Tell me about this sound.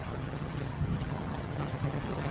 Soundscapes > Nature
Soundscape recorded at the village of Santa Maria Salina on the island of Salina. Ominous clouds loom above and cover the island's volcanoes. The sounds of waves crashing on the marina breakwater can be heard. The blowing of the wind and several thunderclaps in the distance. Recorded date: 18/06/2025 at 15:47 with: Zoom H1n with windscreen. Processing: no processing